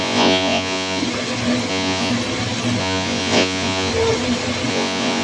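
Gulab jamun balls frying in hot oil in an aluminium kadai, with a steady faint sizzle, as a spatula turns them and knocks sharply against the pan three times: just after the start, about half a second in, and about three and a half seconds in.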